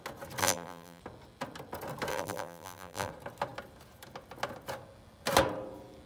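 Clicks and scrapes of a dual run capacitor being worked loose by hand from its metal mounting bracket in an air-conditioner condenser unit. Near the end comes one loud metal clank that rings briefly.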